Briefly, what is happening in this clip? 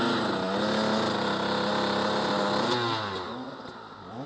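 Enduro dirt bike engine revving hard close by as the bike pulls away, its rear wheel spinning in loose dirt.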